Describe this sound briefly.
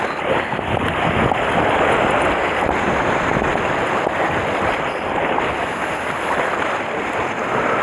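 Sea waves washing and splashing against a rocky shore, a steady rushing.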